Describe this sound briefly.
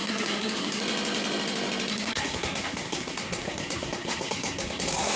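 Two-stroke chainsaw running at full throttle in several long stretches while cutting willow limbs.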